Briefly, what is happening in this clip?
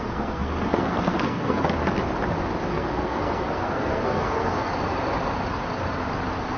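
City road traffic: a queue of cars and a bus running along a street.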